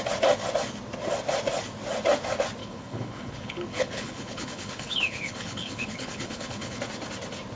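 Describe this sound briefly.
Toothbrush bristles scrubbing the body of an old film camera in bouts of quick, rapid strokes, with brief pauses between bouts.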